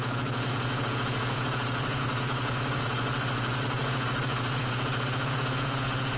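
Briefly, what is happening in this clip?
Yuneec Q500 quadcopter's electric motors and propellers buzzing steadily in flight, over a constant hiss of rushing air.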